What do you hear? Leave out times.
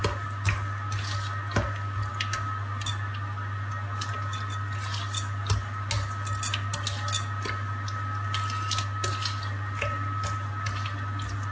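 Softened butter and sugar being creamed by hand in a glass bowl: soft squishing with many irregular light clicks against the glass, over a steady low hum.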